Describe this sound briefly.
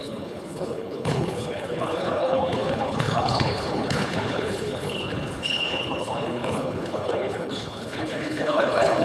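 Indoor futsal game: players' shouts and kicks of the ball echo around a large sports hall, with a few short squeaks of shoes on the wooden floor.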